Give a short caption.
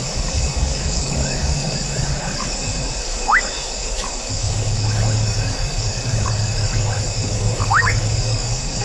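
Night chorus of crickets and other insects, a steady high trilling.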